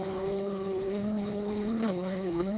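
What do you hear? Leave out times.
Honda CR85 two-stroke motocross bike engine at race pace, its pitch climbing and dropping back again and again as the throttle is opened and shut.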